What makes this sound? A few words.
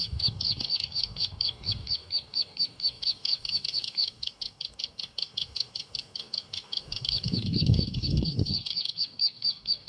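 bird call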